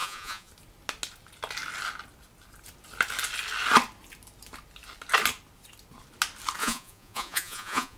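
Old slime being squeezed and pulled apart by hand: irregular sticky crackling and popping with a few sharp clicks, loudest about three and a half seconds in.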